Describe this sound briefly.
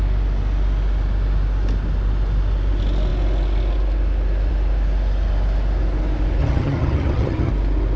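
Heavy diesel engines of an International dump truck and a LeeBoy 8515B asphalt paver running steadily in a loud, low rumble while the truck feeds asphalt into the paver.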